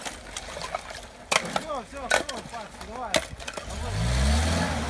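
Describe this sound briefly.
A few sharp knocks of ice slabs.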